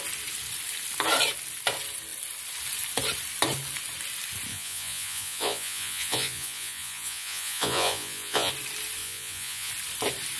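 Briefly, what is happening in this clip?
Shallots frying in hot oil in a pan, sizzling steadily as they brown toward golden. A spatula scrapes and taps against the pan again and again as they are stirred.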